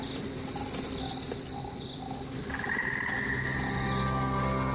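Frogs croaking around a pond, with a trilling call about two and a half seconds in. A low steady drone swells in underneath during the second half.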